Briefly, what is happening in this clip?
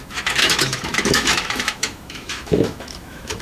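Metal clicks, scrapes and rattles of hands working inside an Ultra XBlaster metal PC tower case: working loose a small metal drive-bay knock-out piece and fitting a DVD drive into its bay.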